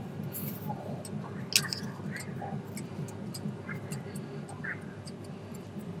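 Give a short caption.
A sheet of origami paper being folded and creased by hand on a wooden tabletop: quiet paper rustling and crinkling with scattered soft taps.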